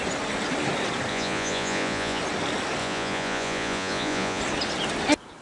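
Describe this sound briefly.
Steady rush of a flowing stream, with small birds chirping now and then.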